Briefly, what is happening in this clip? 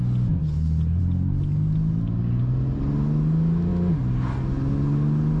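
Full-bolt-on BMW F80 M3's twin-turbo inline-six, heard from the cabin, running steadily.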